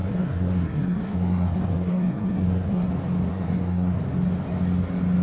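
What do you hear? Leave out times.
A steady low engine drone with a slight pulsing beat in its tone.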